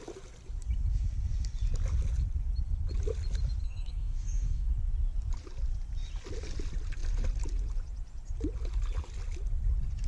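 Wind buffeting the microphone in a steady low rumble, with irregular short splashes as a hooked rainbow trout thrashes at the water's surface.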